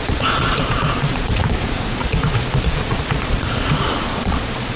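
Typing on a computer keyboard: quiet, irregularly spaced keystrokes.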